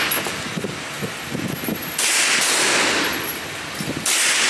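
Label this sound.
gunshot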